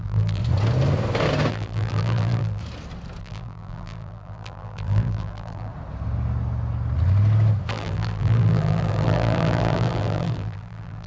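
Off-road rock crawler's engine revving in repeated surges as it climbs over boulders, the pitch rising and falling with each push of the throttle, with a few sharp knocks among the engine noise.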